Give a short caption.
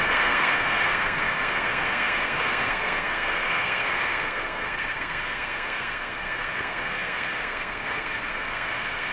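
Compressed air rushing steadily from the tip jets of a hose-fed cruciform hovering test model.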